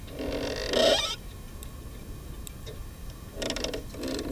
contact mic on plastic box
the city, the country & me: july 9, 2011
Workum, The Netherlands, 9 July 2011, 13:32